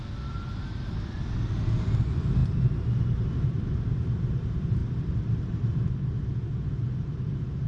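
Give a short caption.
Jet airliner's engines heard from inside the cabin over the wing: a steady whine over a low rumble.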